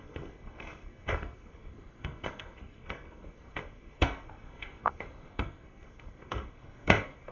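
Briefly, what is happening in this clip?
Irregular clicks, knocks and rattles of an LCD monitor panel being taken apart by hand: its sheet-metal backlight frame and plastic parts are worked loose and handled.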